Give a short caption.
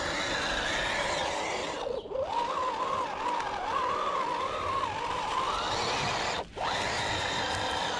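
An MST RC crawler's electric motor and gears whining under throttle as it drives through mud and water, the pitch rising and falling as the throttle changes.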